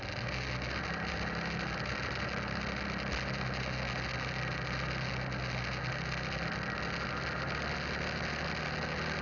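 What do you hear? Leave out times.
Motorbike engine running steadily while riding, its pitch shifting a little a few times with speed, under constant wind and road noise.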